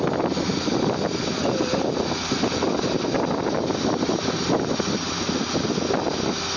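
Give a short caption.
Tracked down-the-hole drilling rig and its portable air compressor running loudly and steadily.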